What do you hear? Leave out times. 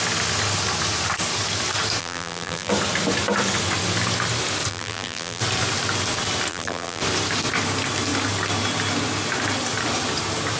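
Chicken and paneer kebab skewers frying over low heat in a pan of groundnut oil: a steady sizzle with scattered sharp pops and crackles.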